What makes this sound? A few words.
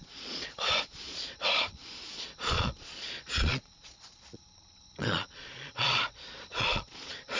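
dog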